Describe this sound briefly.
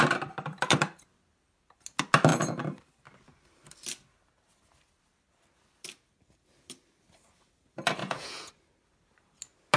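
Short bursts of fabric rustling and small metal clinks as a sewn piece of cotton fabric is pulled from a sewing machine and its threads are snipped with scissors.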